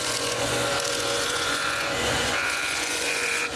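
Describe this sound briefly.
Powermatic 50 6-inch straight-knife jointer: a sharp click.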